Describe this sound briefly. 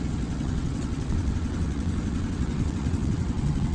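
A boat's engine running steadily, heard from on board: an even drone with a low hum, with people talking over it.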